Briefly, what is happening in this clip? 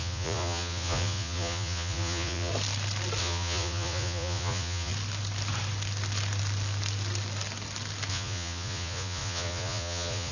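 Rice sizzling as it fries in a hot non-stick pan, stirred and turned with a wooden spoon.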